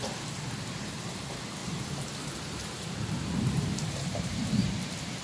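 Steady monsoon rain falling on a wet concrete courtyard, with a low rumble swelling up a little past halfway through.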